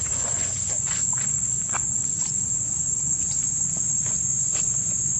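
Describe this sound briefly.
Steady high-pitched insect drone, unbroken throughout, over a low steady hum, with scattered faint clicks and rustles.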